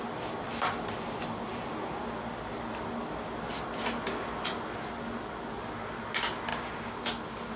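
Tarot cards being drawn from the deck and laid down on a wooden table: a scattering of sharp snaps and light taps, the sharpest about a second in.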